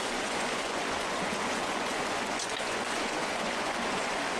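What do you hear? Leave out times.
Animals feeding on fresh greens.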